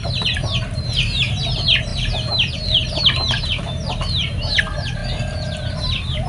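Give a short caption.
A chicken clucking softly as it pecks about.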